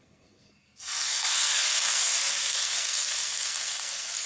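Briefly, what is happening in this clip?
Salmon fillet sizzling as it pan-fries in a little oil in a nonstick frying pan.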